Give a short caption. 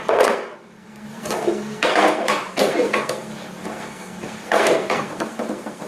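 Carpenter's pincers gripping and turning a bolt on a hydraulic bed-lift bracket fixed to a plywood bed box, making irregular metal clicks and scrapes as the bolt is tightened.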